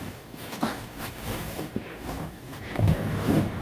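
Plastic trash bag rustling and crinkling in soft, scattered bursts as it falls, a little louder about three seconds in.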